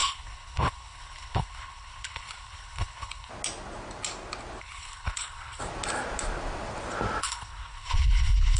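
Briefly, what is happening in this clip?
Metal clicks and clinks as a 5C collet, a hex collet block and a piece of steel bar stock are handled and fitted together by hand.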